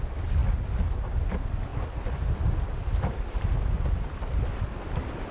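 Fast river water rushing and splashing over riffles around a canoe, with heavy wind buffeting on the microphone.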